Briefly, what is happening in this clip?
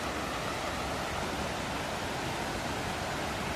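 Water spilling over a small concrete dam weir at a lake outlet.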